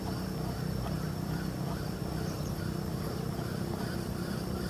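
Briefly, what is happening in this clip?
A steady low motor-like drone with several steady pitched lines in it.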